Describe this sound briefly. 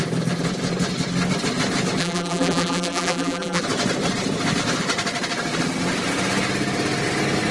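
Kitfox light aircraft's piston engine catching on a choked cold start and running steadily with its propeller, heard from inside the cockpit.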